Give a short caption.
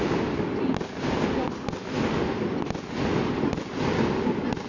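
Fireworks display.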